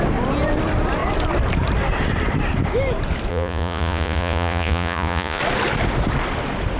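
Wind buffeting the microphone over choppy water sloshing around a wader's legs, a steady rumbling noise, with brief faint voices now and then.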